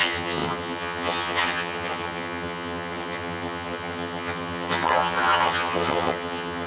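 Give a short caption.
Handling noise on a boat as a small fish is landed on a fly rod: a few scattered sharp clicks and knocks over a steady background hiss.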